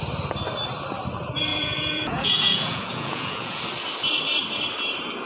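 Street traffic with a motorcycle's single-cylinder engine running at first, then short pitched horn beeps over steady traffic noise, with high beeping tones twice more after a sudden cut.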